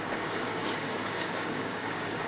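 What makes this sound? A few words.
room tone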